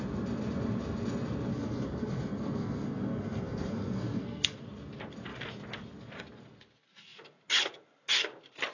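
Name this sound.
knife cutting paper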